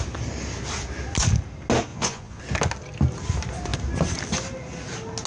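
Several sharp knocks and thuds, the loudest about two seconds in, with a quick cluster of knocks near the end.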